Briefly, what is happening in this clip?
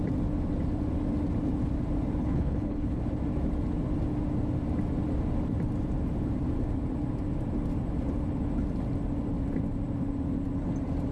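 Tractor-trailer cab noise at highway cruising speed: a steady engine drone with low road and tyre rumble.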